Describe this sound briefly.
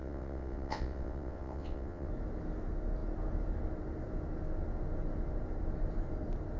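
Inside a moving bus: a steady low rumble of the drivetrain and road, with frequent short rattles and clicks from the body and fittings.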